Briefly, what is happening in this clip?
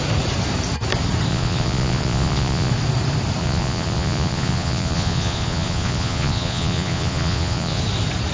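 Outdoor ambience: a steady high insect drone over a low even rumble.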